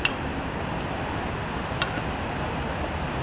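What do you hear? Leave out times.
Steady outdoor rumble of traffic.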